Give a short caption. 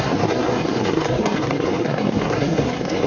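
Helicopter noise: a Pantera (AS565 Panther) military helicopter's rotor and turbines running loud and steady while it hovers close overhead.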